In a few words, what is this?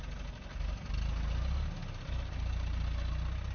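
crane engine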